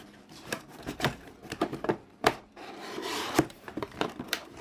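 Cardboard box being opened by hand: a string of sharp taps and knocks as the lid and flaps are handled, rubbing and scraping, with a longer scrape about three seconds in.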